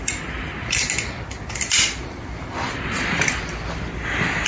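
Small metal hand tools clicking and clinking against an aluminium aircraft part as a drilled-out rivet is worked free: three sharp clicks about a second apart, then fainter clicks and handling noise.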